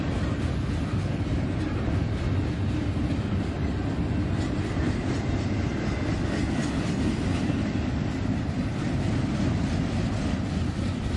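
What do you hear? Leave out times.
Double-stack intermodal freight train's well cars rolling steadily past, a continuous heavy rumble of steel wheels on the rails.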